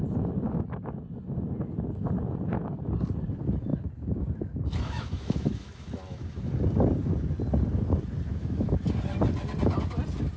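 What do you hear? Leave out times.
Safari vehicle engines running, a low steady rumble.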